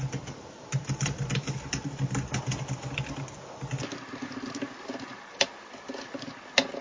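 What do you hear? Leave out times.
Typing on a compact keyboard with round low-profile keys: quick runs of light key clicks with short pauses.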